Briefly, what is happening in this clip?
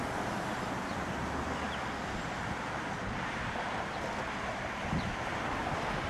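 Road traffic moving through an intersection.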